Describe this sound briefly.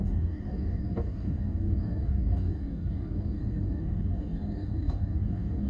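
Low, steady rumble of a Nightjet sleeper train rolling slowly into a station, heard from inside the compartment.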